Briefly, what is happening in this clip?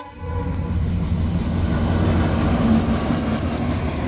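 Express passenger train approaching.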